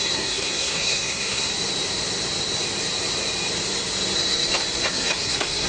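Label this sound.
band saw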